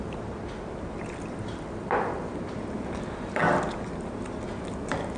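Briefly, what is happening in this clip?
Water poured from a measuring cup into a glass bowl of wheat-flour batter, with a few separate knocks of cup and spoon against the bowl.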